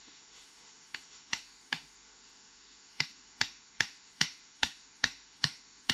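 Machete (golok) striking the top of a bamboo stake to drive it into the ground: sharp knocks, three spaced ones at first, then an even run of about two and a half blows a second from about halfway through.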